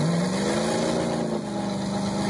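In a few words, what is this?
engine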